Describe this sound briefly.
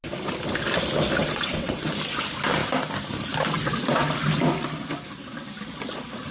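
Tap water running hard into a plastic tray of mussels in a stainless steel sink.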